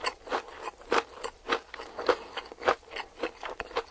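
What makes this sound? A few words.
chewing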